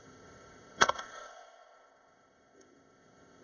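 A single shot from a Defenzia M09 less-lethal pistol firing a rubber impact round, about a third of the way in, with a short ringing tail. Soon after, the sound drops out almost completely for over a second.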